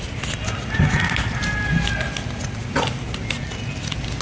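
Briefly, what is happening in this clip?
Scattered light clicks and rustles of a string trimmer's plastic spool and nylon line being handled and wound.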